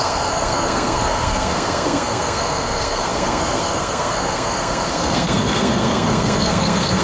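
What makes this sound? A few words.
insect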